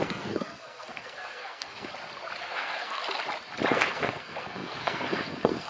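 Footsteps wading through shallow water over pebbles, with splashes and water lapping at the shore, loudest about four seconds in; wind buffets the microphone.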